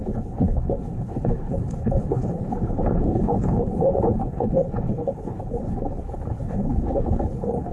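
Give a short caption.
A tree branch creaking and rattling in the wind, picked up through a magnetic contact microphone strapped to the bark: a dull low rumble with faint ticks and creaks, swelling and easing with the gusts.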